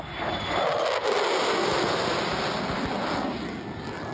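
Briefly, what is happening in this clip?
Lockheed Martin F-35 fighter jet flying low past the listener.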